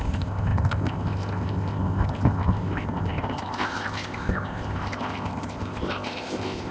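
Water trickling and lapping against the hull and float of an outrigger canoe gliding on a calm lake, a steady wash with faint scattered splashes and a low rumble underneath.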